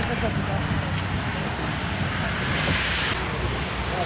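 An engine running steadily, most likely the petrol power unit driving the hydraulic rescue tool, under faint voices. A brief hiss comes about three seconds in.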